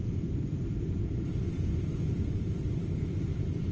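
Steady low rumble of cabin noise inside a Boeing 777-300ER airliner on approach to landing.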